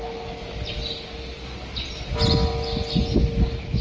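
A steady mid-pitched hum with a few overtones, held throughout and swelling in the second half, with some low rumbling bumps about two and a half seconds in and a few faint high bird chirps.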